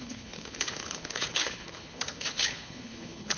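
Intermittent rustling and light clicks in short clusters, like material being handled.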